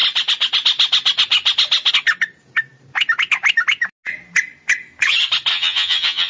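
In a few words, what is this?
bulbul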